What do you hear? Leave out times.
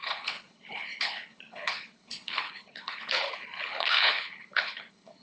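Close-up chewing of seafood pasta: irregular wet mouth sounds.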